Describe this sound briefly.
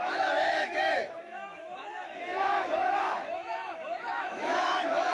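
A crowd of men shouting together.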